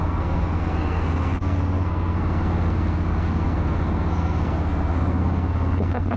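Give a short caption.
Motorcycle engine running steadily at highway cruising speed, a constant low drone, with wind and road noise on the microphone.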